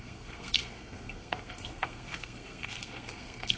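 Fingers breaking into the crust of a KFC chicken pot pie: faint soft crackles and a few sharp little ticks, the sharpest about half a second in and near the end.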